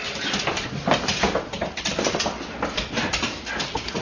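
A dog's small vocal sounds amid scattered clicks, footsteps and rustling on a wooden floor.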